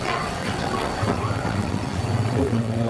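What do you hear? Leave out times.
Steady background noise with faint voices.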